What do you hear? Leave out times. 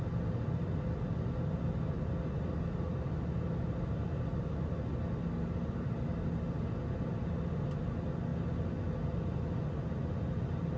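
Airbus A320-200 cabin noise during the climb: a steady low rumble of the jet engines and airflow heard from inside the cabin, with a few faint steady tones above it.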